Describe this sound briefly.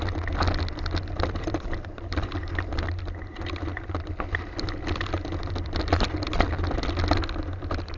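Mountain bike riding fast over a dirt singletrack trail, the bike and camera rattling and knocking over the bumps, with a steady wind rumble on the microphone.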